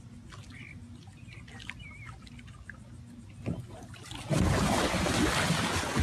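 A person falling from a kayak into the water: a sudden loud splash about two-thirds of the way in, followed by a couple of seconds of splashing.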